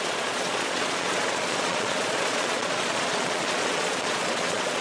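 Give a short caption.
Heavy downpour of hail and rain pelting the ground in a dense, steady hiss.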